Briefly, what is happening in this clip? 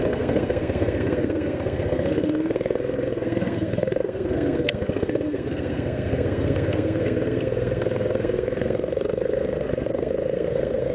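Riding lawn mower engine running hard under load, its pitch dipping and picking back up several times as it climbs.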